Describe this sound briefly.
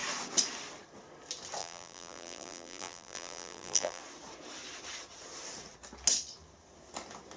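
Cloth wiping back and forth across a milling machine's steel table, a soft rubbing hiss in strokes, with a few light knocks.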